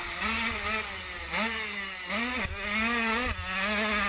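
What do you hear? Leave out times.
KTM 85 two-stroke motocross engine revving hard on the track, its pitch constantly rising and falling as the throttle is worked and the gears change, with the revs dropping briefly a few times. Wind rumbles on the bike-mounted microphone underneath.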